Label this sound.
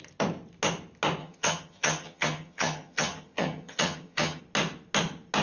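hammer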